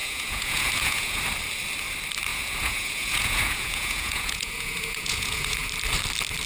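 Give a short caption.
Hurricane wind and blowing sea spray.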